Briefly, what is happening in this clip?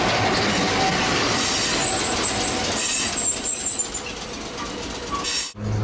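Streetcar running noise heard from inside the car: the rumble of wheels on rail and the traction motor.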